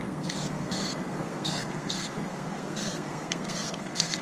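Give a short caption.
Aerosol spray-paint can (Krylon Camouflage flat paint) hissing as a coat is sprayed onto the gun.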